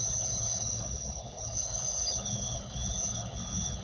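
A vape cartridge on a 510 battery, set to its middle voltage, being drawn on in one long steady inhale. It gives a faint, high, thin whistle that wavers slightly in pitch.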